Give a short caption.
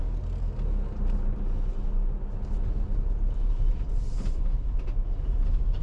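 A few clicks and knocks.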